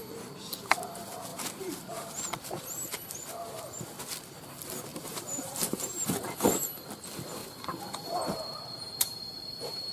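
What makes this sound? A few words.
dog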